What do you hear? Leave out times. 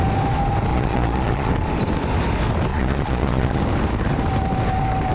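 Go-kart engine running at speed, heavily buffeted by wind on the microphone.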